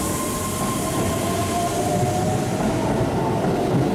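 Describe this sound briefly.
Keihan 3000 series electric train pulling out of the station and gathering speed, its motors whining with a tone that climbs slowly in pitch as it accelerates.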